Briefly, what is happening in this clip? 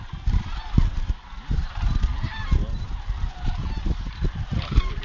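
Many sandhill cranes calling together in a steady chorus, with a heavy low rumble of wind buffeting the microphone.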